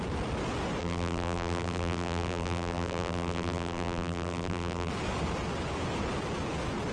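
Ares I first-stage five-segment solid rocket motor firing on a horizontal static test stand at full burn: a loud, steady, unbroken rush of exhaust noise, heaviest in the deep low end.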